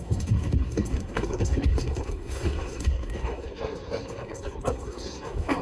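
A dog panting right at the microphone, with irregular bumps and rustles from the phone being handled.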